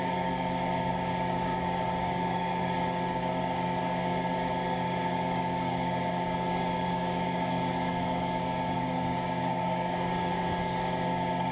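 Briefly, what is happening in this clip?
Freshly overhauled Rotax 503 two-cylinder two-stroke engine of an ultralight, droning steadily at a constant pitch in cruising flight.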